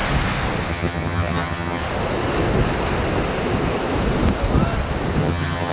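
Shallow ocean surf washing in over the sand, a steady rushing wash, with wind buffeting the microphone.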